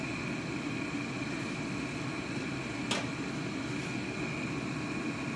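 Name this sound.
cookware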